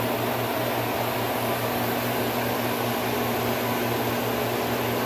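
Kitchen range-hood exhaust fan running steadily: an even rush of air with a low motor hum beneath it.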